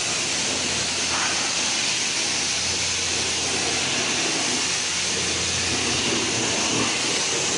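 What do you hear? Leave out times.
High-pressure car-wash wand spraying water against a pickup truck's body panels and tyre: a steady, loud hiss with a faint low hum underneath.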